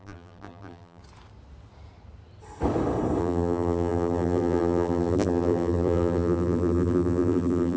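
A few light metal clinks, then about three seconds in the home-built gas-bottle furnace's burner comes on suddenly with a loud, steady rushing noise that keeps running as the furnace is fired to melt the copper.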